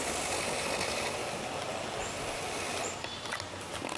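Steady outdoor background noise, an even rushing hiss, with a faint bird chirp about two seconds in and a few short handling clicks near the end.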